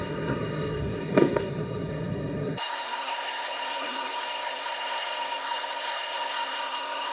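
Sharp microwave oven running a heating cycle with a steady electrical hum and one sharp click about a second in. About two and a half seconds in, the sound jumps abruptly to a thinner, higher-pitched steady whine: the same running hum played fast-forward.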